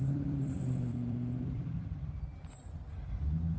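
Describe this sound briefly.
Ford GT40's V8 engine running at low revs as the car creeps along.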